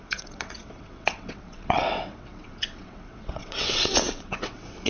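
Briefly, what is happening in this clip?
Close-miked mouth sounds of a person eating stir-fried udon noodles.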